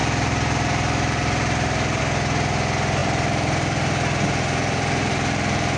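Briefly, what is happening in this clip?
KD 600 mini rice mill running steadily under its small engine, with a continuous mechanical hum.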